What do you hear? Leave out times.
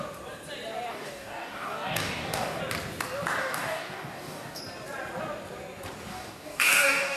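Basketball game on a hardwood gym court: a ball dribbling, sneakers squeaking and players' voices echoing in the hall.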